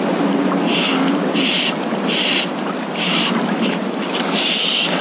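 Fly line being stripped in by hand through the rod guides: a run of short pulls, each a brief hissing zip, about one a second, with a longer pull near the end.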